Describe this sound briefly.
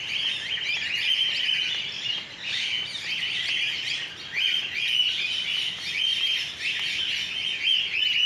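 A large aviary flock of cockatiels and other small parrots chirping and chattering continuously in a dense, high-pitched mass of calls.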